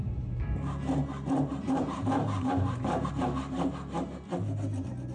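Hand saw cutting through a thin piece of wood in quick, even strokes, about two and a half a second, starting about half a second in and stopping shortly before the end.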